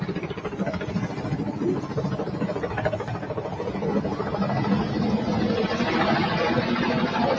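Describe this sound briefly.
Steady vehicle and traffic noise with indistinct voices mixed in.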